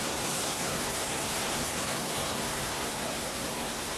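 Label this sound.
ceiling fan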